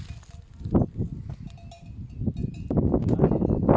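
Bells on a grazing flock of sheep clinking faintly and irregularly. Wind buffets the microphone in low rumbles and grows louder from about three seconds in.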